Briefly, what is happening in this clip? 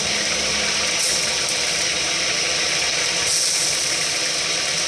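Flour-battered gurami fish pieces deep-frying in hot oil in a wok: a steady sizzle.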